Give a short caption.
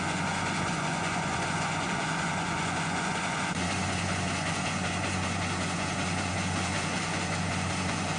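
Braud 2065 combine harvester running steadily under load while cutting and threshing barley, its engine and threshing machinery making a continuous drone.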